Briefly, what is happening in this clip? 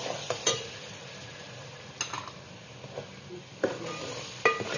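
Onions, tomatoes and spice paste sizzling in a metal pot while a metal ladle stirs them.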